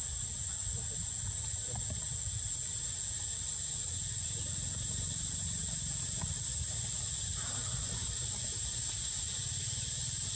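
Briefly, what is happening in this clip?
Steady outdoor background noise: an unbroken high-pitched whine over hiss and a low rumble, with a few faint soft clicks now and then.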